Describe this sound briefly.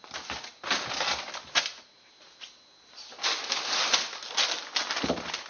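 Frozen food packages and plastic totes being packed into a chest freezer: irregular knocks and thuds with stretches of plastic wrapping rustling.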